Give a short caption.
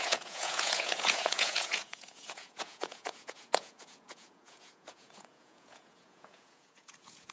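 A silicone spatula pressing and scraping soft butter in a glass bowl, with scattered clicks against the glass.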